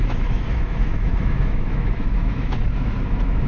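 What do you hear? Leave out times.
Steady low road and engine rumble inside a Kia Seltos cabin cruising on a highway.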